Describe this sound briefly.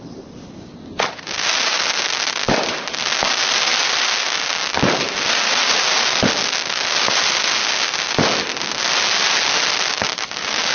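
A Blackboxx Berserker 10-shot, 25 mm crackling-palm fireworks battery firing.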